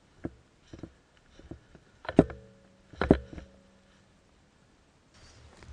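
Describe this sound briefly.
Several sharp knocks and clacks.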